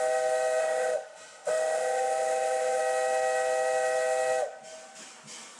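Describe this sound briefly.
Three-chime (tri-tone) steam whistle of the LNER A4 locomotive Bittern, sounding two long blasts of one steady chord.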